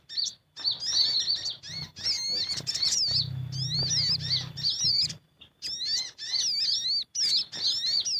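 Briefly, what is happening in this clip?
Lure recording of sunbirds calling in agitation, the sogon (sogok ontong) mixed with the konin (kolibri ninja).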